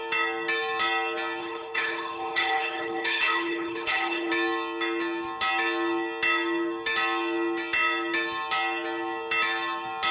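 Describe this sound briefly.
Two old bronze church bells, cast in 1701 and 1714, swinging and ringing together in a continuous peal heard close up in the belfry: a lower and a higher bell struck over and over, their strokes overlapping and ringing on.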